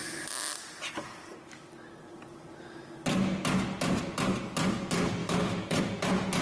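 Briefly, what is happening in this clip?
A hammer taps the steel arch flare along its clamped edge against the car's rear quarter panel. First come scattered single knocks.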